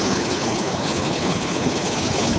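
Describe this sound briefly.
Steady wash of ocean surf mixed with wind buffeting the microphone, an even noise with no separate events.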